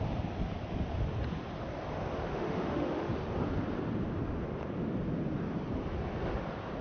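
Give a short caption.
Ocean surf washing onto a sand beach, a steady rushing noise, with wind buffeting the microphone.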